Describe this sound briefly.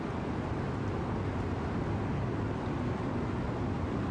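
Turbulent river water rushing over rocks in a loud, steady wash of noise, with a low wind rumble on the microphone that comes and goes.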